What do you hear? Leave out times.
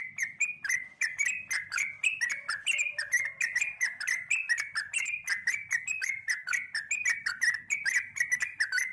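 Yellow-vented bulbul singing: a few notes.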